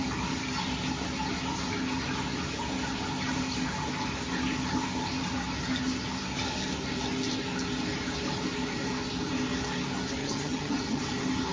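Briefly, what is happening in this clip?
Water swirling down an unclogged sink drain in a whirlpool vortex: a steady rush of flowing, draining water with a faint, even hum.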